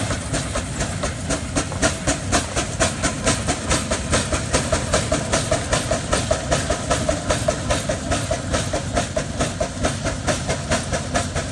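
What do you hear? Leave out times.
Steam traction engine running under way, its exhaust beating in a quick, even rhythm.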